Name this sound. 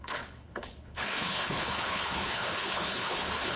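electric screwdriver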